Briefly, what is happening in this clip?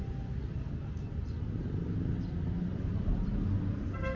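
City street traffic.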